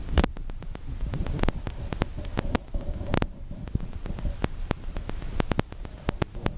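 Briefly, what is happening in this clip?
Handling noise on a handheld camera's microphone: a low rumble with many irregular clicks and thumps as the camera is moved about.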